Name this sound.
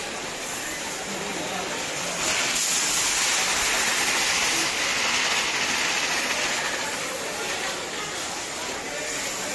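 rice pouring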